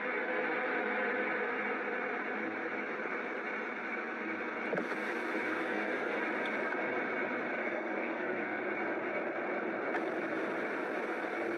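Steady drone of a moving car heard from inside the cabin: engine and road noise, with two faint ticks, one midway and one near the end.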